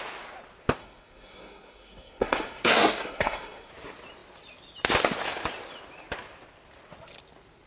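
Shotgun reports echoing across a sporting clay-shooting ground: about eight shots of varying loudness, the loudest around three and five seconds in, each trailing off in an echo.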